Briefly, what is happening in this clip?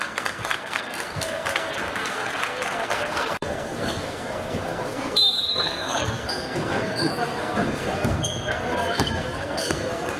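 Basketball game in a gym: a ball bouncing on the hardwood court amid constant crowd voices.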